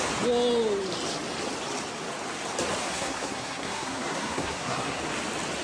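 Kayak paddling in a sea cave: a continuous wash of splashing and sloshing sea water as paddle blades dip and throw off water. A person gives a brief exclamation with a falling pitch about half a second in.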